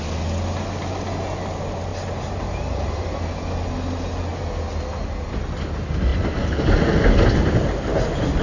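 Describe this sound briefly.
Heavy diesel dump truck engines running with a steady low drone.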